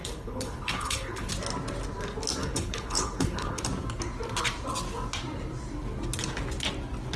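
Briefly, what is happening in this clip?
Small dog's claws scratching and scrabbling at the bottom of a closed door, an irregular run of sharp scrapes and clicks.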